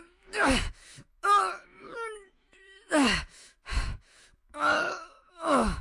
Human groan female 01
sound of a woman groaning
female, groan, woman